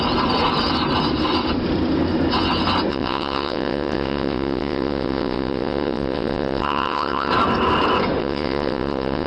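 Road and engine noise inside a moving car's cabin, loud and steady, with a higher hum that drops out about three and a half seconds in and comes back briefly later.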